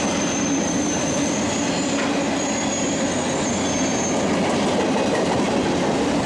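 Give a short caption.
Freight cars loaded with trash containers rolling past on steel rails, a dense steady rumble and clatter of wheels on track.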